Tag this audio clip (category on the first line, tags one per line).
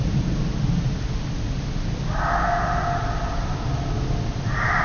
Soundscapes > Nature
data-to-sound
natural-soundscape
phenological-recording
modified-soundscape
field-recording